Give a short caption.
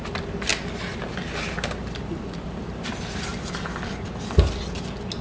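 Puff pastry being folded and pressed by hand on a sheet of paper: soft rustling and crinkling of the paper.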